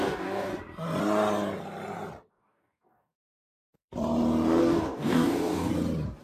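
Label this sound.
bear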